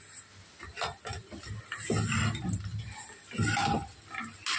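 Wooden spatula stirring watery dal in a pressure cooker pot: scattered taps and scrapes against the pot and wet stirring, in uneven bursts, the louder ones about two seconds in and again near four seconds.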